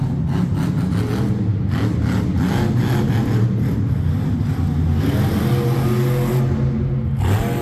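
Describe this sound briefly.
Monster truck engine revving hard, its pitch climbing and dropping back again and again as the throttle is worked.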